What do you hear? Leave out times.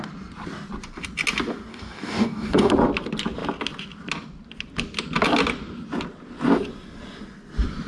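Hand work on small parts in a tight spot: irregular clicks, taps and light rattles of a screw, wire ring terminals and a tool against metal and plastic.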